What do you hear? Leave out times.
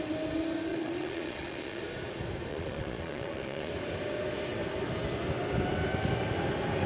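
Aircraft engines whining.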